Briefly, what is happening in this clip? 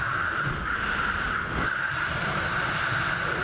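Freefall wind rushing over the camera's microphone during a head-down skydive: a steady loud rush with a constant whistling tone through it.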